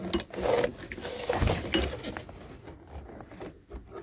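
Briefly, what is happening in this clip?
Scattered small clicks and rustling of hands working a spring clip onto the clutch master cylinder's hydraulic line fitting.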